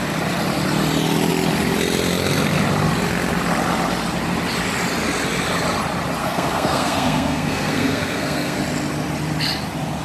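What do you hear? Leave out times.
Road traffic: motor vehicles running steadily past.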